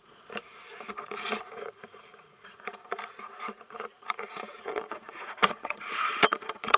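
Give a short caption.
Wind and handling noise on a pole-mounted camera during a tandem paraglider flight.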